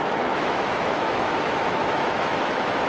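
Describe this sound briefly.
Steady hiss with a faint, steady high tone running under it: the background noise of a studio or broadcast with no one speaking.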